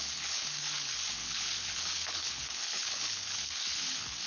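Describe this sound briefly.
Shredded chicken sizzling in oil and butter in a hot enameled cast-iron skillet while a wooden spoon stirs in the bouillon seasoning. A steady sizzle runs throughout, with occasional scrapes and clicks of the spoon against the pan.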